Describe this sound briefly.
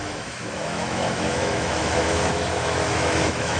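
Pickup truck engine revving hard while stuck in deep mud, its rear wheels spinning and spraying mud.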